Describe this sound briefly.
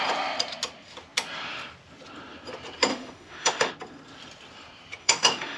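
Hand wrench working a nut on a Jeep Wrangler JK's steering by hand: irregular metal clicks and clinks of the wrench against the nut and tools, in small clusters.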